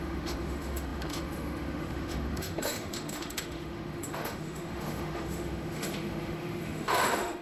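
Steel bolts clinking in a hand and tapping against an aluminium transmission case: scattered sharp clicks, then a louder clatter about seven seconds in, over a steady low hum.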